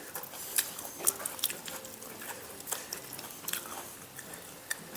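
Cooked shell-on shrimp being peeled by hand: shells cracking and snapping in scattered sharp clicks, mixed with chewing.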